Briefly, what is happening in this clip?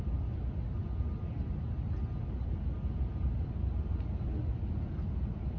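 Heavy truck's engine running with a steady low rumble as it moves the flatbed slowly.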